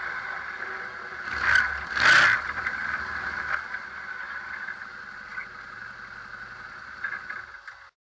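Arctic Cat Wildcat UTV on the move, heard from a camera mounted by the rear suspension: a steady engine and drivetrain drone with two loud impacts a little over one and a half seconds in. The sound slowly fades and cuts off suddenly near the end.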